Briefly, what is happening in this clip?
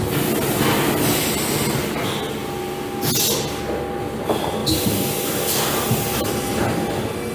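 VARIOVAC Rotarius VG rotary tray sealer running its packing cycle, the rotary table carrying filled trays into the sealing station: a steady mechanical hum with faint steady tones and a few short hissing bursts.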